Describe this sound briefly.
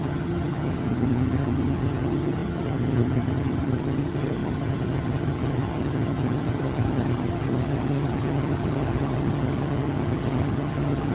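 Steady low mechanical hum inside a Ferris wheel gondola as it rides.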